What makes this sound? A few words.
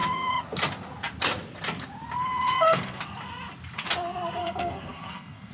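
rooster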